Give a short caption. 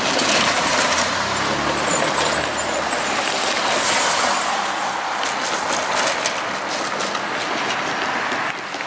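A train passes close by.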